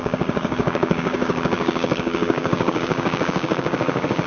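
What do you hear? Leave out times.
Helicopter in flight. For about the first two-thirds, a steady engine whine and hum is heard from inside the cabin. After a sudden change, the louder rotor noise comes from below as it flies overhead with a slung load.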